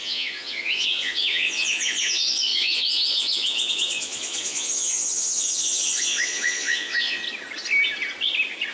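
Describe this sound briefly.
Several small songbirds chirping and singing in high, rapid twitters and trills that overlap.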